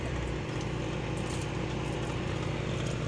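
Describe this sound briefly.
Car engine and road noise heard from inside the cabin: a steady low hum.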